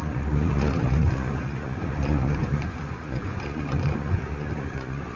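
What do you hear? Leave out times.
Road and engine noise inside a moving car's cabin: a steady low rumble that swells and eases in loudness.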